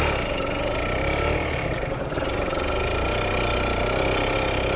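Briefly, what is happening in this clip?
Kawasaki Ninja RR 150's two-stroke single-cylinder engine running at low speed under load as the bike is ridden through soft beach sand.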